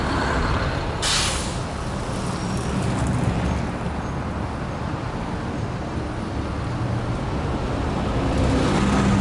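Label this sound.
bus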